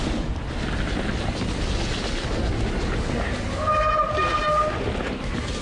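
Mountain bike descending a wet dirt trail: a steady rumble of wind on the microphone and tyres rolling over dirt, with the bike rattling. About three and a half seconds in, a steady whining tone from the bike sounds for about a second.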